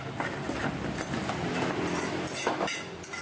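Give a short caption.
Metal cookware clinking and knocking: a steel pot being handled on a portable gas stove, with a string of irregular sharp clinks and knocks.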